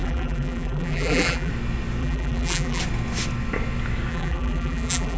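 Hand tap in a T-handle wrench being turned back and forth in a threaded hole of an aluminium cylinder head: a brief rushing scrape about a second in, a few faint ticks, and one sharp metal click near the end, over a low steady hum.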